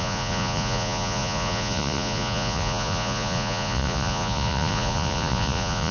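Steady whirring hum and hiss of an electric heat gun running on the table, with a soft knock about three and a half seconds in.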